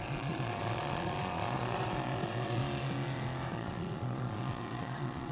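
Modified pulling tractor's engine running flat out under load as it drags the weight sled, a loud steady engine note that swells slightly about one and a half seconds in.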